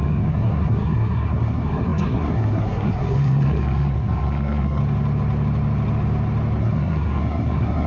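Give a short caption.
Semi truck's diesel engine heard from inside the cab while the truck drives on the highway.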